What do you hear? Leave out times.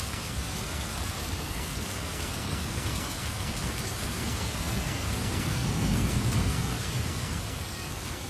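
Heavy rain falling steadily as an even hiss.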